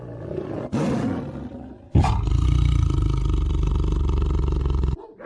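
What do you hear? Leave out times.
Animal calls cut together.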